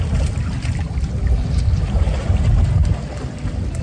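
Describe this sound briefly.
Wind buffeting the microphone as a low, fluctuating rumble, with a few short sharp clicks scattered through.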